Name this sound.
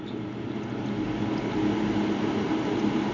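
inducer motor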